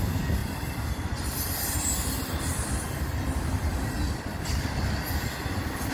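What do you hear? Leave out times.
Double-stack intermodal freight cars rolling past: a steady, loud low rumble of steel wheels on rail, with a faint high-pitched wheel squeal coming and going.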